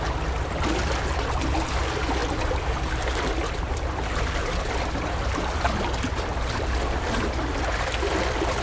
in the Bridge, Sound wave, Clipping block
Zoom H6+Rode NT4 SoundMap20141022-42)
Penghu County, Taiwan, 22 October 2014, ~09:00